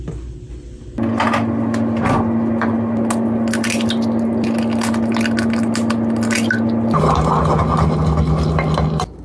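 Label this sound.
water tap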